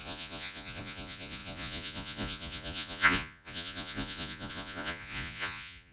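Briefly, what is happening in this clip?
A scratch-off lottery ticket being scratched.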